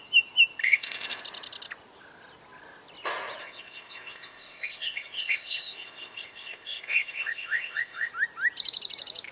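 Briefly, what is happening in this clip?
Nightingale singing: a string of separate, varied phrases with short pauses between them, each mixing clear whistled notes with fast repeated rattling trills.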